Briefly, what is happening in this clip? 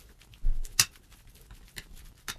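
Spoon stirring diced banana and hazelnut tahini in a plate, with irregular clinks and taps of the spoon against the plate.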